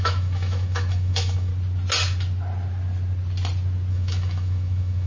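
Light clicks and knocks of a takedown bow's limb and riser pieces being handled and slid together, the loudest about two seconds in, over a steady low hum.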